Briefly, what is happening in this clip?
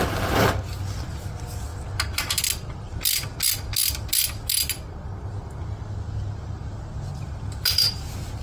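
3/8-inch ratchet clicking in short runs as it backs a freshly broken-loose plug out of a Ford Mustang's rear differential housing.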